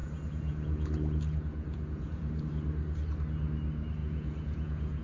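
Bow-mounted electric trolling motor on a bass boat running steadily, a low even hum, with a few faint clicks over it.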